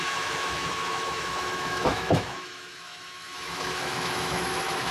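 Concrete mixer and pump machinery running with a steady mechanical noise as wet concrete pours down the chute onto the pump hopper's grate. Two sharp knocks come close together about two seconds in, and the noise drops for about a second just after.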